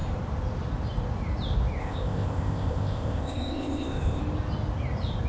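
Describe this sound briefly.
Birds chirping over and over in short, quick falling notes, over a low steady rumble.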